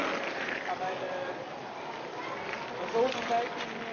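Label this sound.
crowd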